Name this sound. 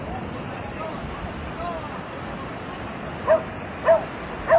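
dog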